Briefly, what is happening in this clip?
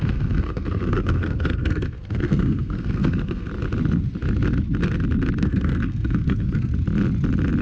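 A mountain bike on Maxxis Ardent knobby tyres rolls over a dry dirt trail, heard from a handlebar-mounted camera. A steady, loud rumble of tyre noise and wind on the microphone carries frequent small knocks and rattles from bumps.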